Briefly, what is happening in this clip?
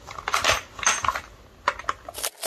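Irregular rustling and crinkling with sharp little clicks as clothes and plastic-wrapped items are handled and packed into an open suitcase.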